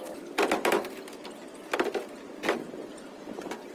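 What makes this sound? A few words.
wooden crate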